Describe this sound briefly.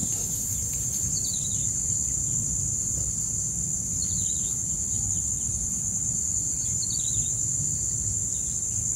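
Steady high-pitched insect chorus.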